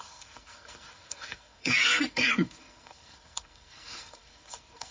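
A person coughs twice in quick succession about two seconds in, amid faint rustling of paper as hands press a card topper flat.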